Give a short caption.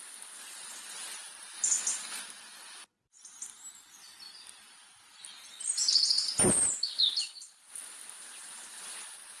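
Birds chirping: short high calls and quick falling notes over a steady hiss, with a sharp click among the loudest calls.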